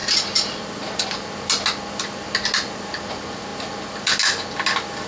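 Scattered small clicks and taps of metal parts as a hard drive's magnet assembly is pried apart, the loudest pair near the end.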